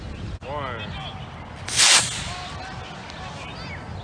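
Micro Green Machine model rocket's small motor igniting and burning out in a single loud whoosh lasting under half a second, about two seconds in. Birds chirp in the background before and after.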